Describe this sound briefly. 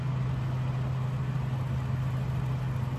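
Fume extractor fan switching on and running steadily with a low hum and airy rush.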